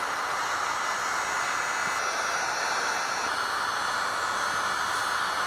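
Electric heat gun running, a steady blowing hiss of its fan and hot air, used to heat and seal the edges of taillight tint film.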